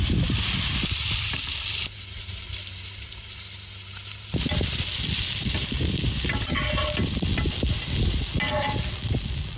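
Meat, peppers and other vegetables sizzling on a flat steel griddle over a wood fire. From about four and a half seconds in, a metal spatula scrapes and clicks against the griddle as the food is stirred.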